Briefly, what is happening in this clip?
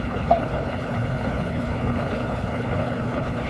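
Steady hiss and low hum of an old home-video recording.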